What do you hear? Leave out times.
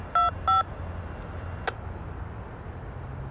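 Railroad radio scanner tones.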